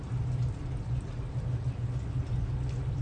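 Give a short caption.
Aquarium filters and pumps running: a steady low hum with trickling, splashing water.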